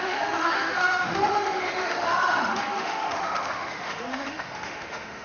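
Crowd voices calling out, with some applause.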